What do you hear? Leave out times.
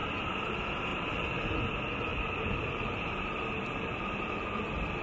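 E5-series Shinkansen trainset moving slowly along the platform: a steady rumble of wheels on rail with a steady high tone running over it.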